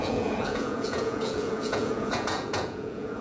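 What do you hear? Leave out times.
Wok stir-frying on a commercial wok burner: a metal spatula and ladle clank and scrape against the wok several times over a steady rush of burner and exhaust-hood noise.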